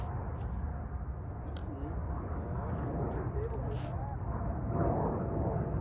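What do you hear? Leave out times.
Outdoor ambience: a steady low wind rumble on the microphone with faint, distant voices and a few light clicks.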